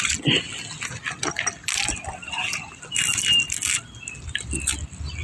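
A scoop net scraping mussels and oysters off a shell-encrusted pier piling. It makes several short bursts of shell crunching and scraping on shell, with a faint low hum underneath.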